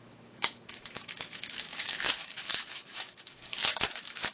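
Foil wrapper of a trading card pack crinkling and tearing as it is ripped open by hand, a quick run of sharp crackles that starts about half a second in.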